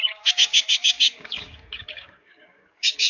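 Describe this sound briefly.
A group of budgerigars chirping and chattering in short high calls.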